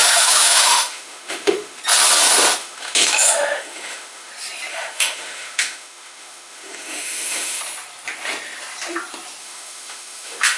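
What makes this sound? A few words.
electric ratchet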